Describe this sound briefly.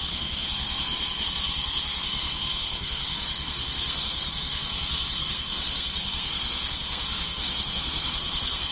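Large band sawmill running steadily, its blade cutting lengthwise through a log with a constant high hiss over the low, even hum of the drive motor.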